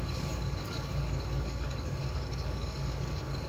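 Steady low background hum of room tone, with no distinct sounds.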